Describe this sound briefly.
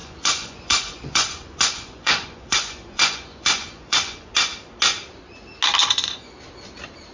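Hammer striking the top of a metal earth-ground rod, driving it into wet soil.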